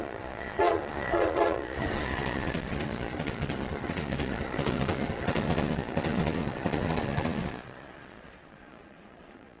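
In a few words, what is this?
passenger train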